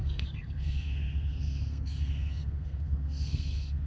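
Wind buffeting the microphone in a steady low rumble, with a bird giving short high calls about once a second and a few quick chirps near the start.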